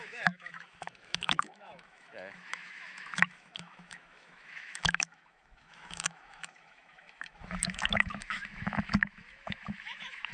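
Seawater sloshing and splashing around a camera as it bobs in and out of the water at the surface, with scattered clicks and knocks. Louder splashing comes about two-thirds of the way through.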